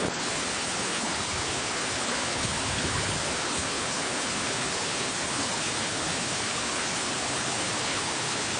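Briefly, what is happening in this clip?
Torrential rain and floodwater rushing down a street: a steady, loud rushing hiss.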